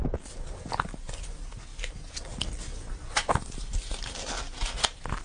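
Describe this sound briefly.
Close-miked eating sounds: a spoon scooping cream cupcake and the wet chewing and smacking of the soft cream, broken by many small clicks and crunches.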